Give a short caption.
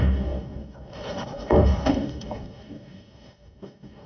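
A door being handled: rattling and clicks.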